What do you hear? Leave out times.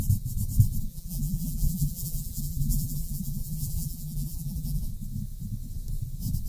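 Colored pencil scratching on paper in continuous quick back-and-forth shading strokes, close-miked, with a dull low undertone beneath the scratchy texture.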